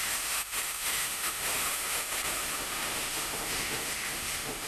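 Hot oil, shallots and bird's-eye chillies in a wok hissing and sizzling as water goes in, with a metal spatula stirring against the wok. The hiss is strongest in the first couple of seconds.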